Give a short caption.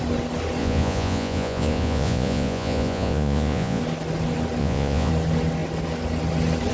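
Small motorboat's engine running steadily under way, with a constant hum, over the rush of wind and water.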